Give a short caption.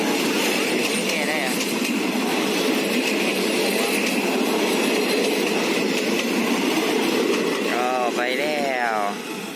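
Passenger train coaches rolling past on the rails, a steady rumble and clatter of wheels on track.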